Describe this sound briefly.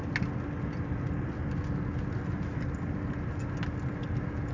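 Car cabin noise while driving along a gravel road: a steady engine hum and tyre rumble, with a few light clicks.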